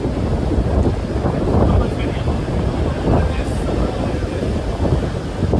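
Busy pedestrian street ambience: passers-by talking, with wind rumbling on the phone's microphone.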